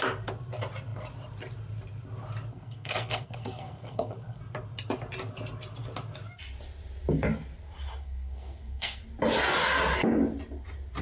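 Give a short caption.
Handling of a wooden router jig: plastic star knobs turned and plywood arms slid and tapped, giving scattered light clicks and knocks.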